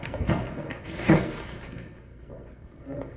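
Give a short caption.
Soft handling noises and a few light knocks.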